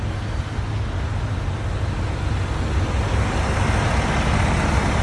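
Loud steady rumble with a hiss over it beside a smoking semi truck, growing a little louder about three seconds in.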